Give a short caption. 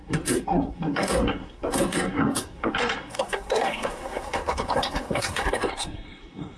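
Irregular clicking, rattling and knocking of a screwdriver and small connector parts being worked on an aluminium box, as the insert of a Harting industrial plug is fitted.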